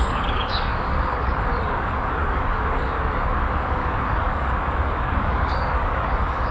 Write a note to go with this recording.
das rauschen der naheliegenden autobahn, ein pferd auf der kleinen umzäunten bauernhofkoppel, vögel im bebüsch, mittags, soundmap nrw/ sound in public spaces - social ambiences - in & outdoor nearfield recordings